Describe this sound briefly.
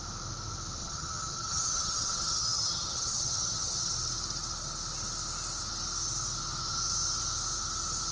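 Chorus of insects: a continuous high buzzing that rises and falls in level, over a steady lower drone.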